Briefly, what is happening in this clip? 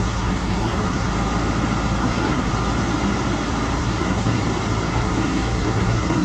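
JCB backhoe loader's diesel engine running steadily as the machine works its front loader bucket in soil.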